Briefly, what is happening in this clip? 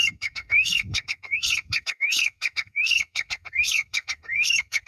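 Grey francolin calling.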